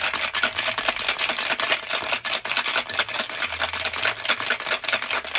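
Ice cubes rattling hard inside a stainless-steel cocktail shaker, shaken vigorously without pause to chill the drink.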